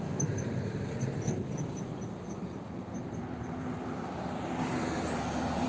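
Highway traffic passing on a bridge: steady tyre and road noise, with a truck's engine droning past, louder near the end.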